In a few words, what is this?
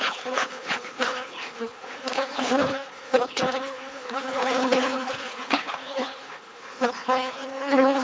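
honeybee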